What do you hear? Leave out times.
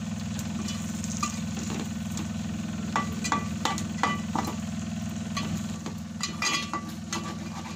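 Fish pieces in masala gravy sizzling faintly in an aluminium pan over a steady low hum.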